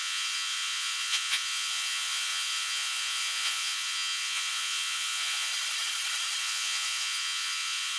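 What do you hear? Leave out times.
A steady hiss with a few isolated sharp clicks, metal parts of a hand plane being handled.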